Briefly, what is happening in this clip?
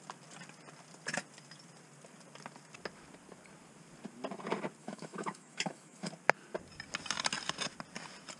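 Ice axe picks striking and scraping on thin ice and rock during mixed climbing: irregular sharp strikes with scratchy scraping between them.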